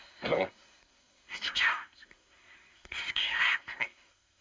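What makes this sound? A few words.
telephone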